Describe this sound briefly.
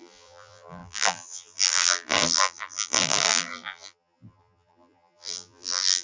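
Ice-cream-roll making: short scrapes and rustles.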